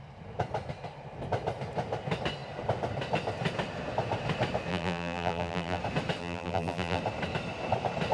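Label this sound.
train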